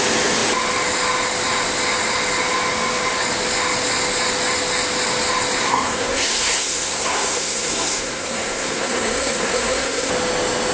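Road-simulation test rig running under a car's front axle: a steady machine hiss with a constant hum tone, turning brighter and more hissing for about two seconds past the middle.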